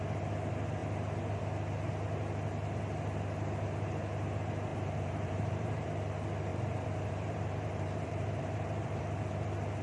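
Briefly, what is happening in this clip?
A steady low machine hum with a faint higher steady tone above it, unchanging in level.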